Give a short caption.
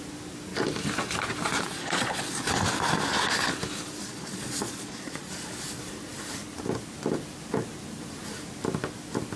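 Long fingernails tapping and clicking on a wooden tabletop in quick runs of sharp taps, with stretches of nails scratching in between.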